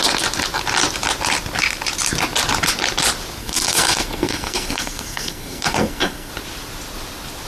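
Foil booster pack wrapper crinkling as it is handled, a run of short crackles, loudest around three and a half seconds in, that stops about five and a half seconds in.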